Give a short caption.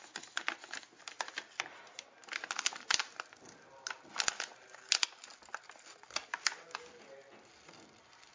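Plastic anti-static bag crinkling and crackling in the hands as a sticker is peeled off it, in irregular sharp crackles.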